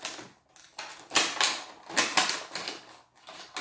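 Clear plastic blister packaging being handled and flexed, giving an irregular run of sharp crackles and clicks.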